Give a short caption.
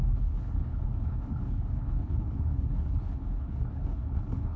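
Steady deep road and engine rumble heard inside a moving car's cabin.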